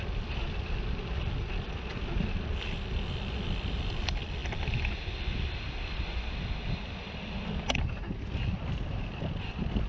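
Wind noise on the microphone of a camera riding on a moving bicycle, a steady low rumble, with two sharp clicks, one about halfway and one near the end.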